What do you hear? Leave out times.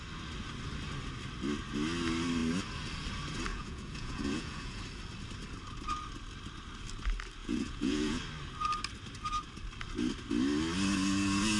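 2017 KTM 250 XC-W two-stroke dirt bike engine revving up and down again and again as it is ridden off-road, with knocks and clatter from the bike.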